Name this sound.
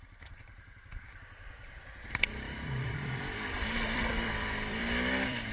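ATV engine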